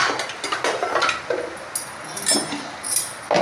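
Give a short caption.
Stainless steel vessels and mixer-grinder jars clinking and clattering as they are handled and moved: a run of irregular metallic knocks.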